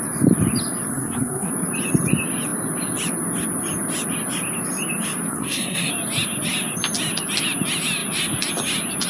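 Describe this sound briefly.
Birds chirping and calling over a steady wash of outdoor noise.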